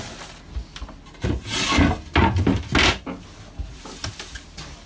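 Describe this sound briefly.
Wooden floorboards and locker lids in a yacht's cabin being handled and lifted.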